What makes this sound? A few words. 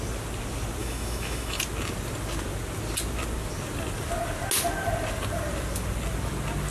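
rooster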